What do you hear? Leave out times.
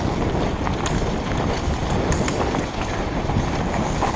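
Wind rushing over the microphone of a camera on a mountain bike riding fast down a dirt trail, mixed with tyre noise and small knocks and rattles from the bike over the bumps.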